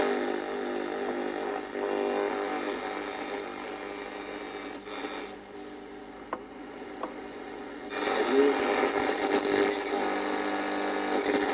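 Small portable AM radio's speaker putting out hiss and interference with steady whistling tones while the AM dial is tuned, with no station found. The noise drops quieter for a few seconds midway, with a couple of faint clicks, then comes back up.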